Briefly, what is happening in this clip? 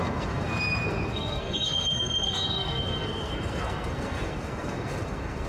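An empty grain train's covered hopper cars rolling past, their steel wheels rumbling and clicking over the rail.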